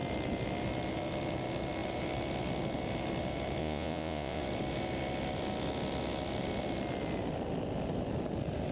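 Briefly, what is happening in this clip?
Paramotor (backpack propeller engine) running loudly and steadily in flight.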